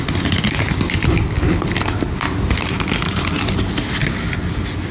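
Hands handling a plastic phone case: faint scattered clicks and light rustling, with one sharper click about two seconds in.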